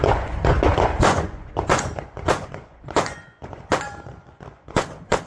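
Rapid string of pistol shots during a USPSA Limited stage run, about fifteen in quick clusters with short pauses between them. A brief ringing follows several of the shots.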